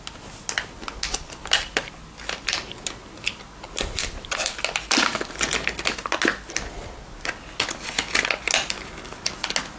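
Packaging bags around small spectrometer probes being crinkled and torn open by hand: an irregular crackle of rustles and sharp snaps that starts about half a second in, the loudest snap about halfway through.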